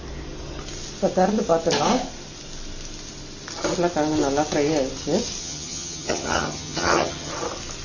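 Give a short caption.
Potatoes sizzling as they fry in a stainless steel kadai, with a metal spoon stirring them and clinking and scraping against the pan.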